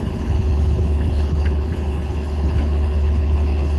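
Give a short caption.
The truck's 6.7-litre Power Stroke V8 diesel running steadily: a constant low drone with a steady hum above it. A few faint clicks come over the top.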